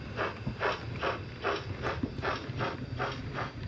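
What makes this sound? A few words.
model locomotive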